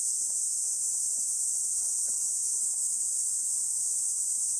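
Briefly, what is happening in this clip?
A dense chorus of many cicadas singing together as one continuous, high-pitched hiss that never breaks or changes.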